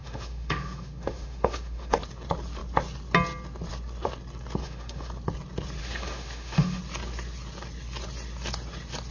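A wooden spoon stirring a boiling milk and cream cheese sauce in a metal pan, with irregular knocks and scrapes of the spoon against the pan, about one or two a second. Two knocks early on ring briefly off the metal.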